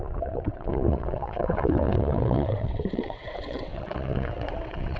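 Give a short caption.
Muffled underwater water noise picked up by a submerged camera: water rushing and gurgling around the housing.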